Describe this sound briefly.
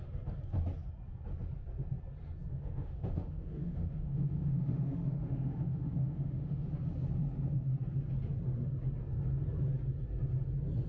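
Interior running noise of a Bakerloo line 1972 Stock tube train: a steady low rumble from the wheels and traction, with a few sharp clicks as the wheels cross rail joints.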